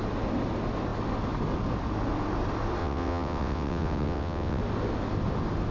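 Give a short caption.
Yamaha Fazer 250 motorcycle's single-cylinder engine running steadily at highway cruising speed, heard from the rider's seat under a steady rush of wind and road noise.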